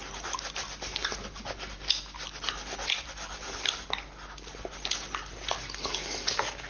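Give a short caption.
Close-up wet licking on a clear glass saucer: the tongue sliding, smacking and squeaking on the glass in a dense, continuous run of small clicks. A colored pencil is scratching on paper at the same time.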